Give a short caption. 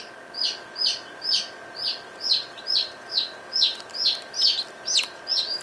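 Newly hatched chick peeping in an incubator.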